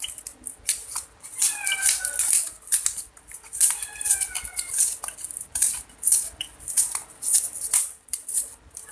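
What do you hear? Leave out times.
Styrofoam being snapped, cut and crumbled into small pieces by hand: repeated short, crisp crackles and crunches.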